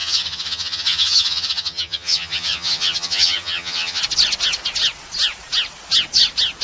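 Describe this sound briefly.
House sparrows chirping.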